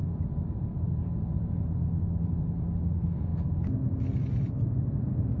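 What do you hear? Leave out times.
Cabin noise inside a maglev train accelerating from about 160 to 500 km/h: a steady low rumble that grows louder as the speed builds.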